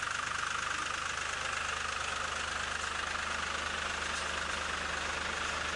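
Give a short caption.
A steady rushing noise.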